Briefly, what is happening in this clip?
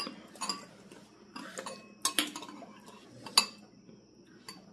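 Metal spoons clinking and scraping against ceramic soup bowls during a meal, in short irregular knocks.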